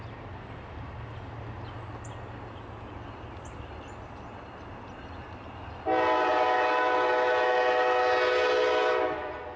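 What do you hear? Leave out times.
Nathan five-chime air horn on a CSX GE freight locomotive.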